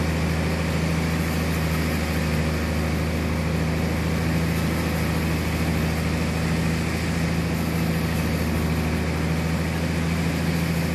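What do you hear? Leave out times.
Large vertical band sawmill running under load as it cuts lengthwise through a big dried tamarind log: a steady low machine hum with the even hiss of the blade in the wood.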